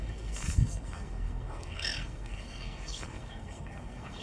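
A bird gives a single short call about two seconds in, over a steady low wind rumble on the microphone, with a brief low bump just under a second in.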